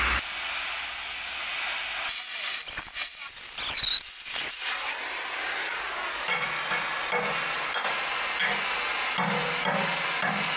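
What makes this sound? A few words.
cutting torch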